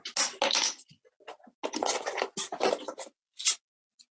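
Rustling and light clicking of paper, cardboard and plastic being handled in a few short bursts with pauses between: hands working a toilet-paper-roll owl puppet and plastic bottle caps.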